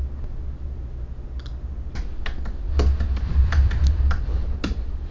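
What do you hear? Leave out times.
Typing on a slim Apple computer keyboard.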